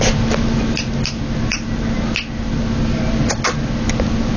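About half a dozen short, sharp clicks at irregular intervals, two of them close together near the end, over a faint steady hum.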